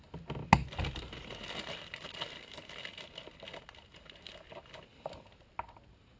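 Hand handling noise on a roof vent and aluminum trailer roof: one sharp knock about a second in, then light clicks and rubbing as hands press along the vent's plastic flange.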